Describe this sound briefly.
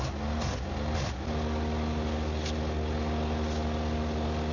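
Trailer wood chipper's engine running steadily at high speed, its pitch sagging briefly a few times as limbs and brush are fed in and load it down, with scattered cracks and knocks from the material going through. The mini skid steer's engine runs alongside.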